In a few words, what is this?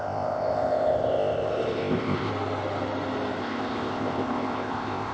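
track machine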